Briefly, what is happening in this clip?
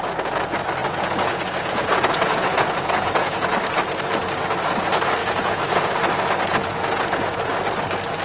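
Rain drumming on the roof and windscreen of a moving four-wheel drive as a steady patter of drops, heard from inside the cab, with a low rumble from the vehicle underneath.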